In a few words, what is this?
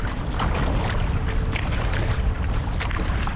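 boat paddles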